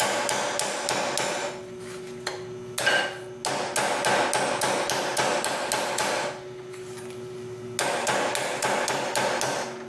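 Ball-peen hammer tapping the edge of a thin metal trim strip against a steel round bar, about four quick light blows a second, to beat its rolled edge into shape. The blows come in three runs with short pauses between.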